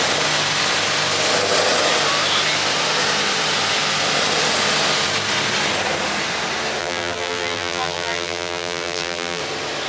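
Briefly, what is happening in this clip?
Several performance car engines running at idle as the cars creep past at low speed, a steady low drone, with people talking over it.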